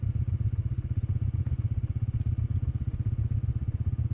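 A small engine running steadily at idle, with a fast, even putter.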